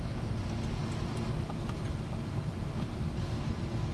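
Steady cabin noise of a Boeing 777-200ER in flight, heard inside the cabin at a window over the wing: a low, even drone of the engines and airflow.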